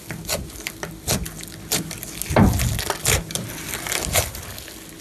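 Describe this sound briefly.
Hands kneading and pressing slime, giving irregular sticky pops and crackles with quieter pauses between them.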